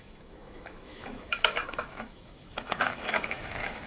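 Light clicks, clinks and rustling from hands handling string and the small metal hook of a luggage travel scale against a wooden bar, in two short flurries.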